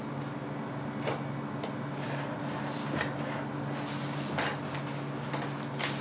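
Handling noise of a foam model airplane and its styrofoam packaging: a handful of sharp taps and knocks with light rustling as the parts are moved and lifted, over a steady low hum.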